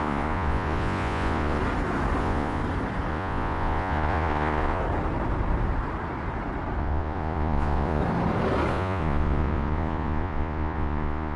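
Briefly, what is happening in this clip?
Road traffic.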